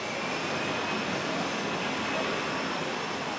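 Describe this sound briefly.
Airbus A320 jet engines at taxi power.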